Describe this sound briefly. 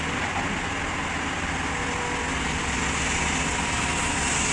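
Tata Hitachi 200 excavator's diesel engine running steadily under load as the machine hauls itself up onto a low-bed trailer with no ramp. A few brief hissing swells rise over it.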